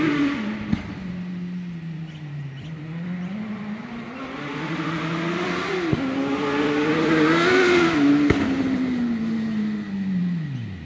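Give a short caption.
Dune buggy powered by a Suzuki GSX-R750 inline-four motorcycle engine, revving high with the pitch rising and falling again and again as the throttle is worked.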